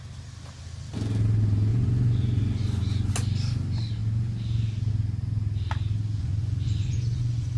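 A motor engine running steadily, its low hum growing louder about a second in, with two sharp clicks.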